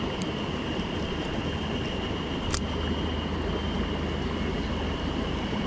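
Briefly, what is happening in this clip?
Small mountain stream running steadily over rocks, with a steady high tone above it and a few sharp clicks.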